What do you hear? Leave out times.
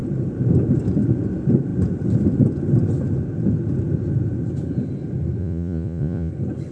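A car driving: a continuous low rumble of engine and road noise that swells and dips unevenly, with faint small knocks here and there.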